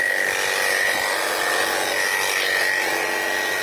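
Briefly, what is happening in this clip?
Electric dog grooming clippers running steadily as they shave down a standard poodle's coat, a constant high-pitched whine over a buzzing hiss.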